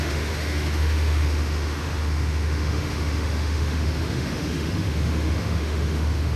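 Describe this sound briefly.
Diesel passenger train at a platform: a steady low engine hum while it stands.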